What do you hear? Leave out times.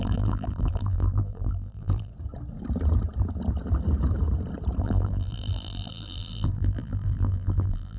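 Scuba diver breathing through a regulator underwater.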